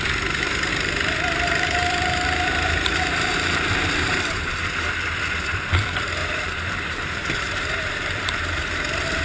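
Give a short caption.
Racing kart engine heard from a camera mounted on the kart, its pitch rising and falling with the throttle through the corners on ice. A few sharp knocks come through from bumps.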